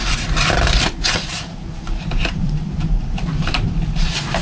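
Paper rustling and rubbing as hands handle the pages and paper tags of a handmade junk journal, in short swishes with a few crisp clicks about a second in and again just before the end.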